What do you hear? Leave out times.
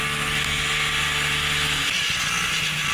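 Old snowmobile engine running at steady throttle, heard on board over wind rush.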